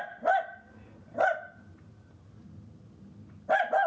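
A dog barking in short, separate barks: two at the start, one about one and a half seconds in, then a quick run of three near the end.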